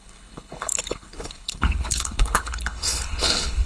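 Close-miked mouth sounds of sipping and tasting a cocktail: small clicks, lip smacks and a slurp, starting after a quiet second and a half, over a low rumble.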